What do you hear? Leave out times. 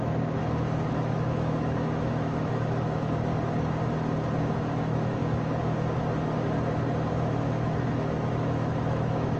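Steady low hum with faint hiss, the background noise of a recording room, with no distinct events.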